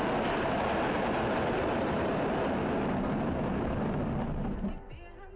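Crashed vehicle sliding along the road surface: a loud, steady scraping roar that drops away abruptly about four and a half seconds in as it comes to rest.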